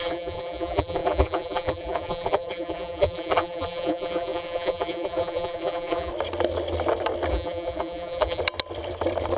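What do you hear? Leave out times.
Mountain bike ridden over a rough dirt trail, heard from a handlebar-mounted GoPro: a steady rumble of wind and tyres on dirt, with frequent small rattles and clicks from the bike and camera mount jolting over the ground.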